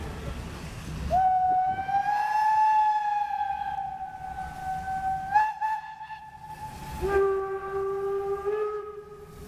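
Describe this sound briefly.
Steam locomotive whistles blown in a series of long blasts, mostly on a lower note, sometimes two notes together.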